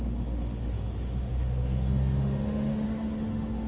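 Car engines idling with a steady low hum, one rising slightly in pitch about halfway through. A faint wavering high tone runs over the first half.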